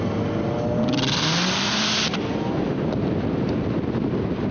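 Subaru WRX engine accelerating on the road, its note rising in pitch, with a loud hiss lasting about a second early on, then a steady engine, road and wind rumble.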